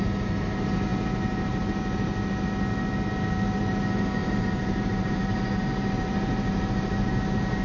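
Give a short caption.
Light aircraft's engine and rotor or propeller droning steadily, heard inside the cabin: a loud, unchanging low hum with a few steady higher tones over it.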